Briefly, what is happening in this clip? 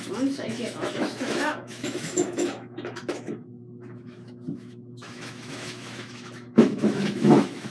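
Indistinct voices with intermittent clattering and knocks, over a faint steady hum.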